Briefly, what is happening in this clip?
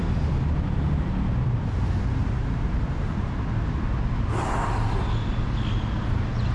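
Steady road traffic noise of vehicles running by.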